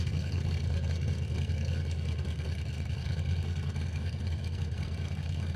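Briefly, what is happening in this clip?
Vintage pickup drag truck's engine idling loudly and steadily.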